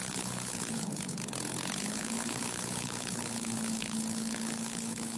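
Two-seat Spitfire's Rolls-Royce Merlin V12 engine running at take-off power as the fighter departs. Its drone rises a little in pitch about one and a half seconds in, then holds steady.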